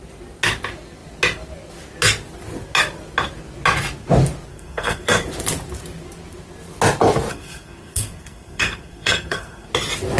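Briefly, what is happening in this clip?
Metal spoon clinking and scraping against a glass baking dish while a thick chocolate cream is spread smooth.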